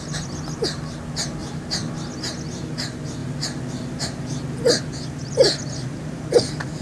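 A man panting hard through a set of push-ups, with quick, regular breaths about two a second. Near the end come three short, falling groans of strain, the loudest sounds here.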